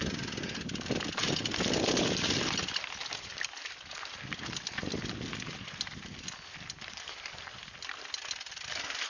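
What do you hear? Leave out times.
Mountain bike rolling down a loose, rocky trail.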